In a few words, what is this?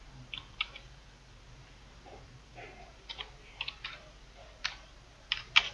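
keyboard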